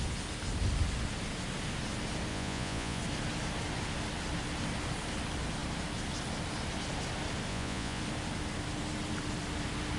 At the lake, traffic sound, The weather is very hot, The sound of the wind and leaves
Zoom H2n MS +XY